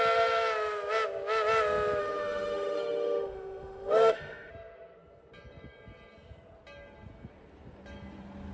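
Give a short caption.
ET&WNC No. 12, a 4-6-0 steam locomotive, blowing its chime whistle.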